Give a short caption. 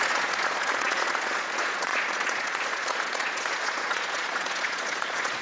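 Audience applauding steadily.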